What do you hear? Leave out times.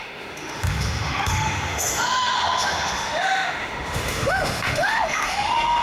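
Live basketball game sound in a gym: a basketball bouncing on the hardwood floor amid spectators' voices and shouts, in bouts that change abruptly from clip to clip.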